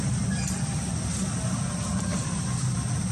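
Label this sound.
background noise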